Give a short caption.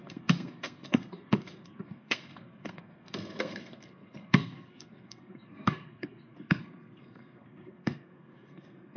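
Basketball bouncing on a paved driveway.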